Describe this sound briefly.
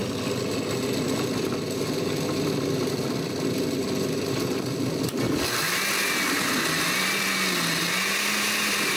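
Oster 10-speed blender motor switched on and blending chopped apples into juice, a steady whir.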